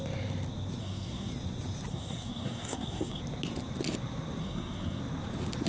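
Cat eating wet canned food: quiet chewing and smacking, with a few small clicks and one sharper click a little past the middle.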